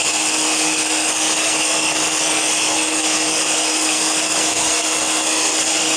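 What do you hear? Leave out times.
Homemade rail-mounted circular saw running at full speed and ripping an HDF board to a straight edge.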